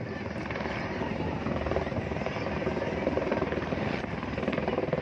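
Light single-rotor helicopter flying overhead: steady, loud rotor chop over engine noise.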